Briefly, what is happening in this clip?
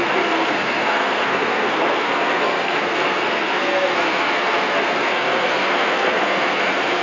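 Steady hiss of rain falling and rainwater running over a flooded street.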